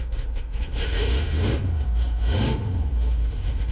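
Cammed 5.0-litre pushrod V8 of a 1987 Ford Mustang GT running cold just after its first start, with its throttle blipped twice: short revs about a second in and again past halfway.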